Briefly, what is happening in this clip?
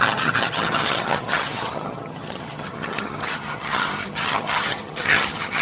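Shop towel in gloved hands rubbing and wiping the body of a Wilton bullet vise in quick, irregular strokes, clearing off grease and grime loosened by a degreaser soak.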